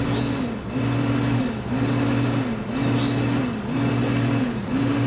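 A loud, steady machine hum that dips in pitch and comes back about once a second, in an even repeating cycle, with a faint high chirp twice.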